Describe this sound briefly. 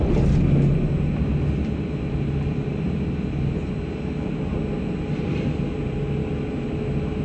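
Electric tram pulling away from a stop and gathering speed, with a rumble of wheels on rail that grows louder and a motor whine that rises slowly in pitch.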